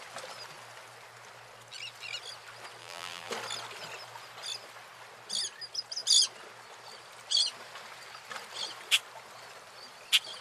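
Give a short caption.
Harbour water lapping and slapping around moored fishing boats.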